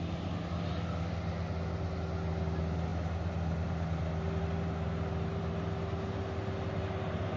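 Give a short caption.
Tracked rice combine harvester running in the field while cutting and threshing rice: a steady engine hum under a haze of machine noise.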